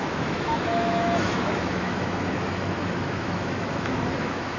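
Steady low rumble of street traffic and idling vehicles, with a short single-pitched beep about a second in.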